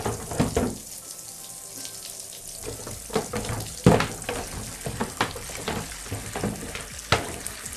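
Water running from a tap into a bathtub, with plastic dog discs knocking and clattering against the tub and each other as they are put in to soak. The knocks come irregularly; the loudest is about four seconds in.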